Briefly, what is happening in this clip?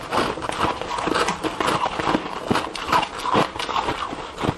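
Foam ice being bitten and chewed, close-miked: a dense, continuous run of crisp crunches with no pauses, two eaters' chewing layered together.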